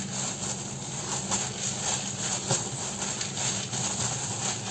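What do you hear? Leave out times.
Light food-prep handling noises: a bamboo sushi mat rustling and clicking and plastic gloves crinkling as a sushi roll is rolled and pressed, over a steady low hum.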